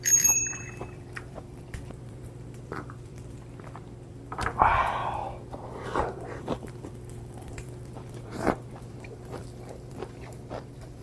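Close-up sounds of a person eating grilled pork belly and kimchi: biting and chewing, heard as many small wet clicks, with one louder noisy burst about five seconds in. Just after the start there is a short ringing clink of a soju bottle against a glass. A steady low hum runs underneath.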